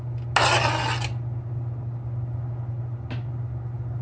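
Sliced venison liver scraped off a wooden cutting board into a cast-iron skillet: one short rushing scrape of under a second, followed by a faint tick. A steady low hum runs underneath.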